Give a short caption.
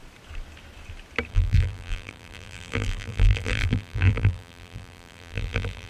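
Mountain bike riding down a leaf-covered dirt trail.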